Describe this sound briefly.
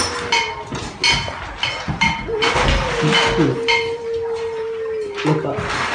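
Golden retriever puppies whimpering and whining.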